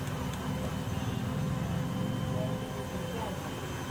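Steady low drone of running machinery with a faint steady hum, even throughout.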